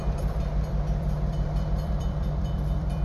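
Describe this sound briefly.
Diesel locomotive engine running steadily with a deep drone as the unit moves away along the track, the sound slowly fading.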